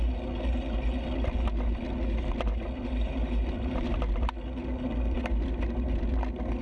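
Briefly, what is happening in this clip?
Rumbling wind and road noise on a handlebar-mounted camera's microphone as a bicycle rides along a cycle lane, with small knocks and rattles from the bike over the road surface and motor traffic running alongside.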